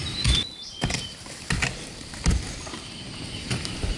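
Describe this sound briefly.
Hand hoe striking the ashy, stony ground of a burned slope, digging planting holes.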